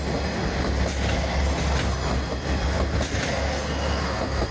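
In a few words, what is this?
diesel train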